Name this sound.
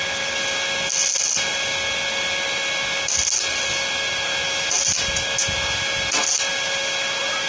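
welding arc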